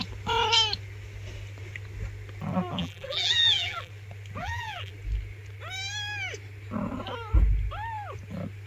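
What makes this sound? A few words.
kitten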